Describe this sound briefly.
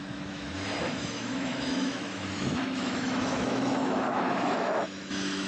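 Honda all-wheel-drive truck's V6 engine working up a steep rocky hill, over a steady hum throughout.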